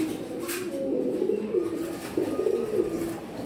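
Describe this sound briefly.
A loft of fancy fantail pigeons cooing continuously, many low coos overlapping.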